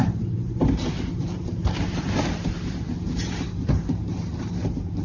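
Screwdriver driving in the mounting screws of a car door speaker: scattered clicks and scrapes of the tool on the screw and the metal door panel, with a sharp knock just after the start and others about a second in and near four seconds.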